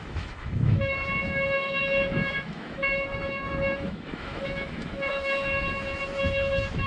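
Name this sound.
bicycle brake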